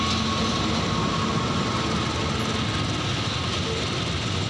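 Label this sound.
train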